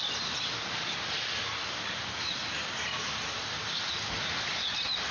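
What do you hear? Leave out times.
Small birds chirping now and then over a steady outdoor background.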